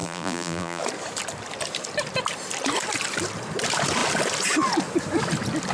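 Small dog paddling with its front legs in shallow lake water, splashing again and again as it tries to swim. A short cry rises above the splashing a little past the middle.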